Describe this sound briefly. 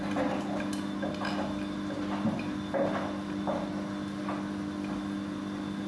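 Siemens front-loading washing machine running its wash cycle: the drum tumbles wet laundry with water sloshing over a steady hum.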